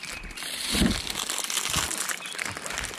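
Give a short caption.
Plastic wrapper of a packaged bread roll crinkling as it is taken out of a cooler box.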